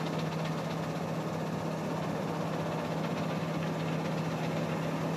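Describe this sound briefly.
New Holland Braud 9090X olive harvester running as it harvests along the tree row.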